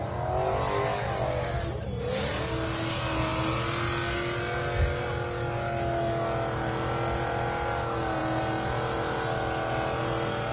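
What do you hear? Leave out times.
A car engine held at high revs.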